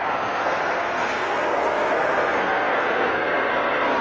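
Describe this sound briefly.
Boeing 747 freighter's four jet engines on landing approach, passing close overhead.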